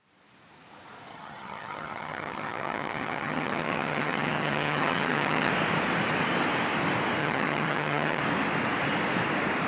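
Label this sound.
waterfall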